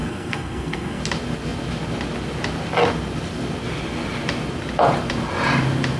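Mahjong tiles clicking as they are set down and moved on the table: a few scattered clacks, the sharpest about five seconds in.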